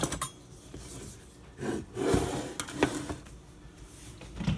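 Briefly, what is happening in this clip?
Knocks and scrapes of a plastic food-storage container being handled on a kitchen countertop.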